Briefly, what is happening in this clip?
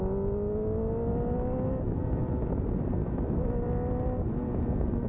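Motorcycle engine pulling away and accelerating.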